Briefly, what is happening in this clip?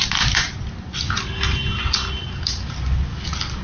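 Irregular plastic clicks, knocks and short scrapes of a toy RC car's plastic chassis and body shell being handled and turned over by hand.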